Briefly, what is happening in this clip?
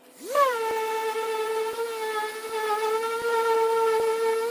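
Random orbital sander sanding body filler on a car bumper.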